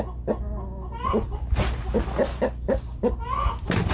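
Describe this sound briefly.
Rooster clucking in quick, short bursts.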